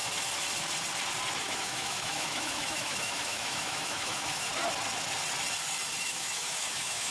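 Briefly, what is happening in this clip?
Electric band sawmill running with a steady hiss, with two short chirps.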